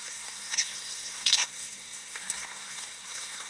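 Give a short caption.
Tap water running into a bathroom sink as a hair weave is rinsed under it, an even hiss with a few short clicks and squeaks.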